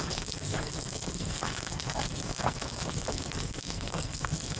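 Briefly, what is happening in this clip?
Dry grass and pine-needle litter burning on the forest floor, crackling with many small sharp pops.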